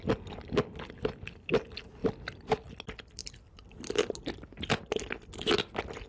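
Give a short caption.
Close-miked eating: wet squishing, slurping and chewing of enoki mushrooms coated in thick black bean sauce, with many quick wet mouth smacks and clicks.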